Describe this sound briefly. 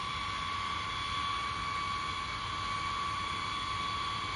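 Boeing B-52 Stratofortress's eight TF33 turbofan engines running steadily, a constant high whine over a rushing noise with no change in pitch or loudness.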